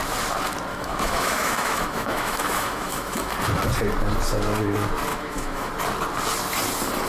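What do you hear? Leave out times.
Tissue paper crinkling as it is packed into a cardboard box and the box is closed.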